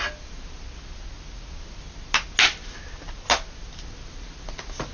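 Handling knocks of iPad Pro tablets being picked up and laid one over the other: two sharp clacks about a second apart, the first the loudest, with a few faint ticks near the end.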